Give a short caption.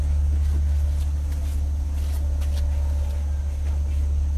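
A steady low rumble with a faint, even hum over it, and no clear words.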